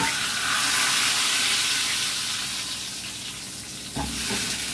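Hot oil tempering (tadka) of fried onion and spices poured into a bowl of cooked dal, setting off a loud sizzle that slowly dies down. A short knock about four seconds in.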